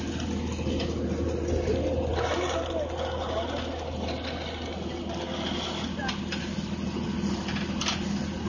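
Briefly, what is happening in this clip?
Tractor engine running at a steady drone as it pulls a drip-tape laying rig, with short clicks and rattles from the rig over it.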